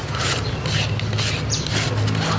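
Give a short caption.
Vegetables being peeled by hand: short, irregular scraping strokes of a peeler on a carrot and a knife on an onion's skin, over a low steady hum.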